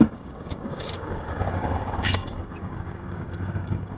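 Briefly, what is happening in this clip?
Rusty scrap metal clinking and scraping as it is pulled off a fishing magnet by hand.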